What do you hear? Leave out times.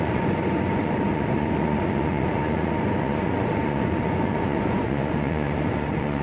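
KiHa 75 series diesel railcar running at speed, heard from inside the carriage: a steady drone of engine, wheels and rails.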